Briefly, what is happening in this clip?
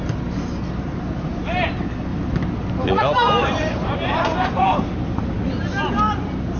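Players and spectators shouting across the field during soccer play.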